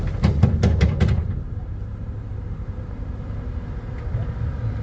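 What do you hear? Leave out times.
Vehicle engines and clatter on a rough dirt road.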